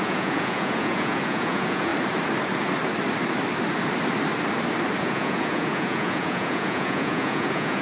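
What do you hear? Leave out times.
Steady rushing of a whitewater cascade on a mountain river, heard close. A fainter rush opens it.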